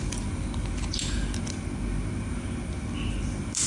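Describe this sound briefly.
Plastic Lego bricks clicking and clattering as pieces are pressed together and picked out of a loose pile on a tile floor: scattered sharp clicks, some in quick pairs, over a low steady hum.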